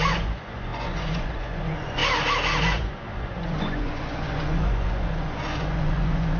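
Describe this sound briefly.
Crane-mounted hydraulic saw head cutting through a tree trunk in two short bursts, with a wavering squeal.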